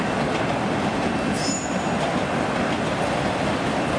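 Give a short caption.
Autorack freight cars of a Canadian National train rolling past close by: a steady rumble of steel wheels on rail.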